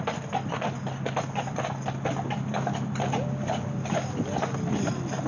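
Clydesdale horses' hooves clip-clopping on a paved road as they pull a carriage, a quick uneven run of hoofbeats over a steady low hum.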